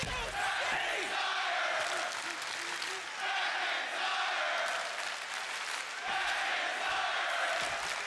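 Arena crowd at a wrestling show cheering and chanting in repeated swells, with a thud right at the start.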